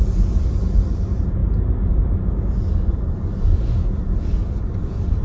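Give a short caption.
Car cabin noise while driving: a steady low rumble of engine and tyres, with a few faint clicks and rattles.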